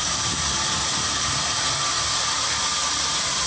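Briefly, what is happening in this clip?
Steady running noise of sawmill machinery, a constant hiss with a few steady high tones.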